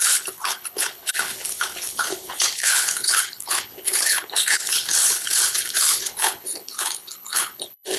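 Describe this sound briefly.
Close-up chewing and crisp crunching of food: moong papad cracking as it is bitten and broken, mixed with softer chewing of rice and chickpea curry.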